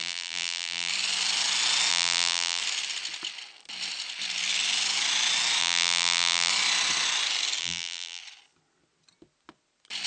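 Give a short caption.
Electric drill running as its bit drills out a plastic rivet in a small plastic battery box: a steady whine in three runs.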